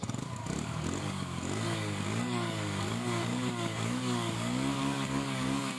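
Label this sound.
motorcycle engine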